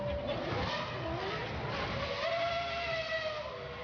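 Red Bull Formula One car's engine running on the demonstration course, its pitch rising and falling as it revs and passes, with crowd noise beneath.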